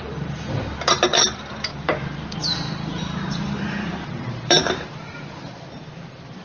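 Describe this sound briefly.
Frozen butterfly pea tea ice cubes and a metal spoon clinking against a drinking glass as the cubes are spooned into the drink.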